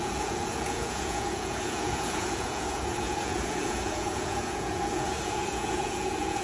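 Large wok of hot oil sizzling steadily as a big batch of battered banana fritters deep-fries.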